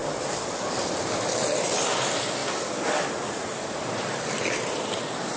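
City street ambience: a steady wash of traffic and street noise that swells about two seconds in, with a single sharp knock about three seconds in.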